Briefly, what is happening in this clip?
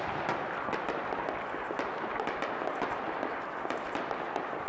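Fireworks going off in quick succession.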